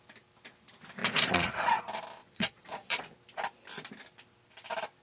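Small metal parts being handled and set down on a workbench: a short clatter about a second in, then a string of separate clicks and clinks.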